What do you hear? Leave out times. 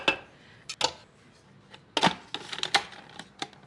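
Sharp clicks and knocks of a metal measuring cup and the hard plastic bowl and lid of a food processor as flour goes in and the lid is fitted.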